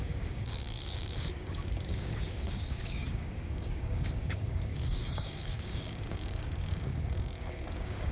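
Big conventional fishing reel being cranked in against a hooked fish, its gears and ratchet clicking. Two short hissing spells come about half a second in and about four and a half seconds in.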